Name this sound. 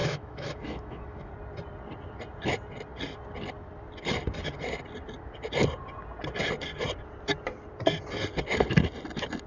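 wood scraping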